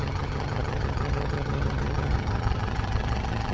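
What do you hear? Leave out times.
Cummins 4BT four-cylinder turbo diesel idling steadily, heard from inside the truck's cab.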